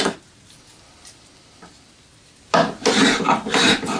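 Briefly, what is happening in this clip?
Spokeshave cutting shavings from a black walnut bowl.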